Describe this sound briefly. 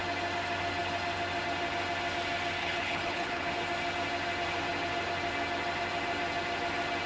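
Metal lathe running steadily with a constant whine, its motor and gearing holding one speed throughout.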